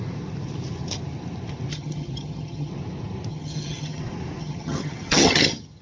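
A .44 Magnum handgun and a .40 caliber pistol fired at the same time, about four and a half seconds in. The result is two loud shots a fraction of a second apart, over a steady low background rumble.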